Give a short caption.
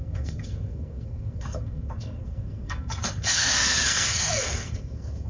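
DeWalt cordless drill/driver backing screws out of the underside of a metal stool seat.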